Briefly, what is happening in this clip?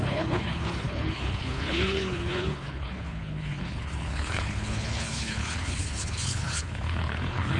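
Several off-road engines, quad bikes and motocross bikes, revving on a dirt track: overlapping engine notes climb and drop in pitch as the riders throttle on and off around the circuit.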